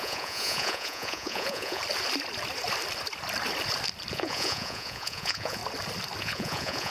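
River water rushing and splashing around a kayak running through shallow riffles, a steady churning noise with a few brief splashes of paddle strokes.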